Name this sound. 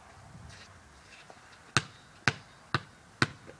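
basketball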